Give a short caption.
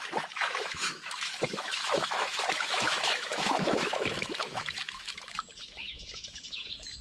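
A dog wading through a shallow muddy puddle, the water splashing and sloshing with its steps.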